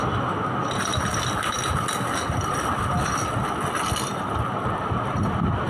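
Clear plastic protective film crinkling and crackling as it is handled and peeled off a baby walker's plastic toy tray, with scattered small clicks and taps over a steady background hum.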